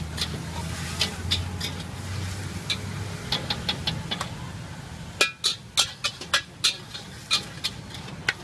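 A metal spatula clanking and scraping against a steel wok as stir-fried noodles are scooped out onto a plate, in a quick irregular run of sharp clanks that get louder and closer together about halfway through. A steady low rumble underneath cuts off at that point.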